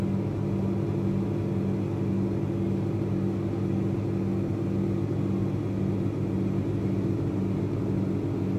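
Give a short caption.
Rear-mounted Cummins ISBe 185 inline-six diesel of a Materfer BU1115LE city bus running steadily, heard from inside the passenger cabin as a low drone with a slight regular throb.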